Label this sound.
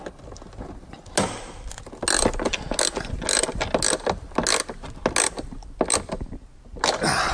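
ratchet wrench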